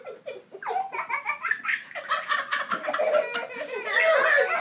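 Young child laughing in quick repeated bursts while being tickled, with adults laughing along; the laughter swells loudest about four seconds in.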